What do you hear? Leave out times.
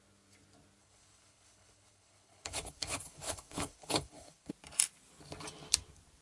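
Half a dozen sharp, separate clicks over a steady low electrical hum from the bench test setup.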